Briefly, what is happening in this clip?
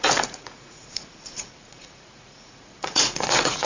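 A disassembled Nokia 1100's plastic housing parts and circuit board being handled and set down on paper: irregular light clicks, scrapes and rustles, in a few short clusters.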